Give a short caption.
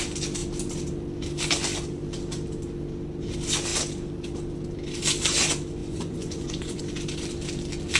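Papery vegetable skin being peeled and torn off by hand.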